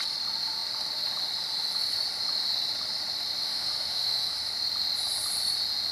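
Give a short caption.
Crickets singing in a steady, unbroken high trill.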